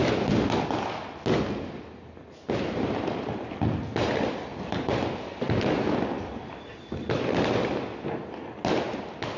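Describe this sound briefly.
Many fireworks and firecrackers going off across a town.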